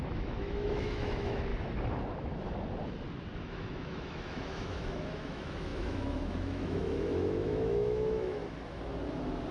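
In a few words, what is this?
scooter engine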